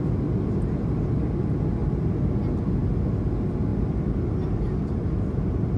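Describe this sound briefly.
Airbus A220-300's Pratt & Whitney PW1500G geared turbofan engines heard from inside the cabin.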